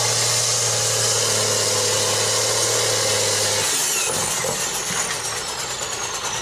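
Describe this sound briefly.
Diesel tractor engine running hard under heavy load, pulling a sled with its front wheels lifting.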